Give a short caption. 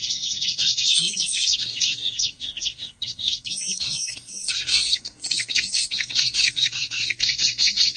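Bar-winged prinia (ciblek) singing.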